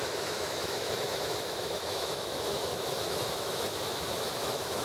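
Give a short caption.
Storm surf on the Black Sea: heavy waves breaking and washing over a pebble and rock shore, a continuous rush of churning water that swells and eases.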